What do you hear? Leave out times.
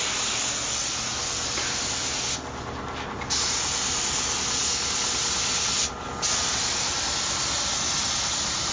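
Compressed-air spray gun hissing steadily as it sprays a coat of 20-sheen pre-catalyzed lacquer, in long passes broken by several short pauses.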